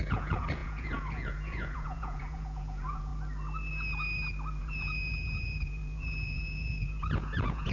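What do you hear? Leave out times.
Busy bird-like chirping and squawking calls.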